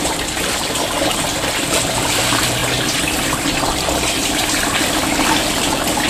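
Tap water from a garden hose running steadily into a car radiator's filler neck, splashing and gurgling as it flushes the old coolant out through the cooling system.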